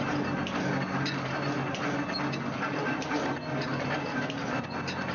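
Automatic barbed wire machine running, a steady mechanical clatter of its gears, cams and ratcheting parts as the twisting head wraps barbs onto the line wire.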